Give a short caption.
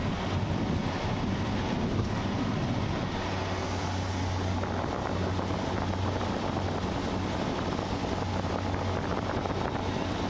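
Light propeller aircraft's engine and propeller heard from inside the cabin: a loud, steady drone with a low engine hum.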